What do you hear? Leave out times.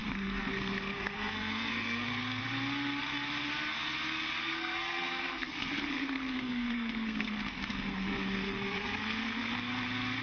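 A Legend car's Yamaha 1200 cc four-cylinder motorcycle engine running at racing speed, heard from inside the cockpit.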